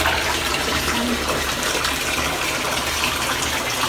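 Water running steadily from a bathtub tap or handheld shower into the tub, a continuous even rush.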